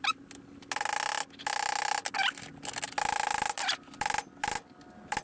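A hammer drives a steel bush into a VW Beetle front-suspension part held in a bench vise. There are three ringing metal-on-metal blows, then a few shorter, sharper taps near the end.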